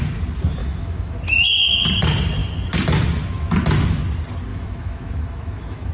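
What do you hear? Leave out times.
Volleyball bounced on a hard gym floor, each bounce echoing in the hall: three bounces, a pause, three more.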